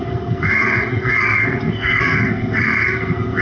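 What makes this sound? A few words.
crow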